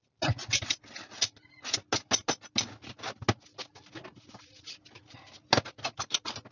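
Short cut pieces of 40x30 mm rectangular steel tube being set down and pushed into a row on a workbench: many irregular light metal clinks and knocks. An angle grinder's cutting noise stops abruptly right at the start.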